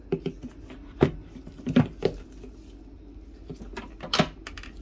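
Several sharp plastic clicks and knocks as the lid of a food processor is fitted onto its bowl and pressed into place.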